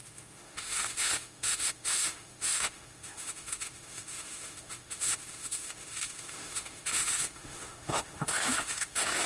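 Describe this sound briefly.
Plastic highlighting cap crinkling and hair rustling as strands are pulled through the cap's holes.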